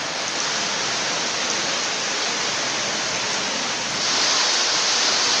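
Water spilling down a rock face and dripping into a pool inside a grotto: a steady splashing hiss. It grows louder and brighter about three and a half seconds in.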